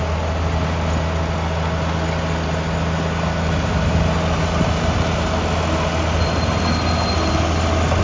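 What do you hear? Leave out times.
Bulldozer's heavy diesel engine working under load with a steady low drone, along with clatter and short, irregular high squeaks.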